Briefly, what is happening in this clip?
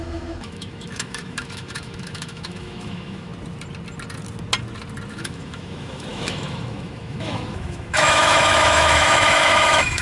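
Drill press motor running and spinning a sanding drum in its chuck, a steady mechanical hum with a whine, in several stretches that start and stop abruptly. Before that come a few light clicks and knocks as the drum is fitted into the chuck.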